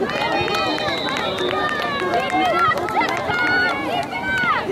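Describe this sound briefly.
Overlapping voices of players and spectators calling out across a youth soccer field.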